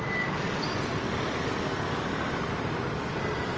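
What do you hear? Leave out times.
Road traffic around a station forecourt.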